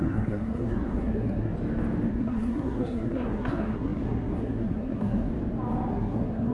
Haymarket NSW, Australia - UTS Library stairwell
Recorded on an Olympus LS-12
13 May 2015